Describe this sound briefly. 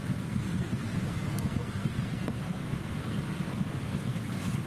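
Steady low rumble of aircraft cabin noise inside a Boeing 777-200ER, with a few faint clicks.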